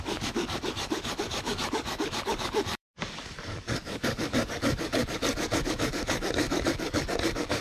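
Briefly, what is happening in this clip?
Small folding hand saw cutting through a dead fallen log in rapid back-and-forth strokes, hard going for so short a blade.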